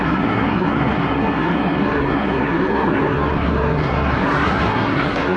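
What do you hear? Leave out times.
Hitachi crawler excavator's diesel engine running steadily while its steel tracks clank as the machine moves.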